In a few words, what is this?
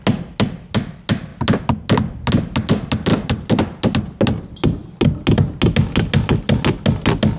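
hammer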